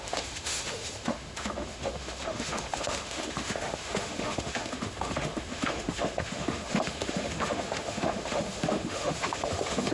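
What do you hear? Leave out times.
Horses walking through a shallow, rocky creek: hooves splashing in the water and knocking on the stones in an uneven run of steps.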